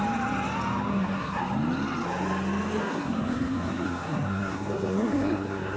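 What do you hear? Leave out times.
Drift cars at high revs, the engine note climbing in a rising sweep again and again as the throttle is worked, with tyres squealing through the slides.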